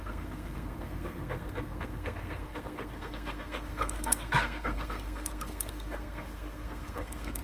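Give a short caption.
Dog panting faintly.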